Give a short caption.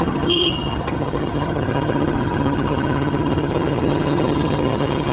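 A vehicle driving on a road, heard from on board as a steady rush of engine, road and wind noise.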